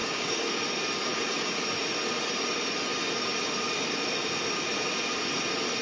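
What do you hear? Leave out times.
Steady rushing ride noise of a moving Amtrak passenger train heard from inside the car, with a few faint steady whining tones over it.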